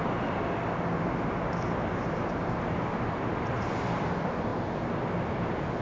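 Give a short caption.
Steady rumble and low hum of an NJ Transit commuter train standing idle at an underground station platform, with no sharp sounds.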